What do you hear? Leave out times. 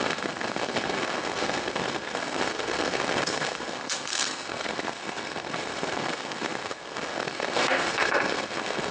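Handling noise of disassembled Henry Big Boy lever-action rifle parts: hands and metal rubbing and scraping on the brass receiver, a steady crackly rustle. A few sharp metallic clicks stand out.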